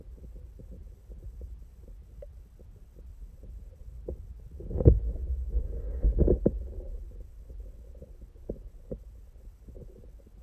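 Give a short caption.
Muffled underwater sound through a submerged action camera.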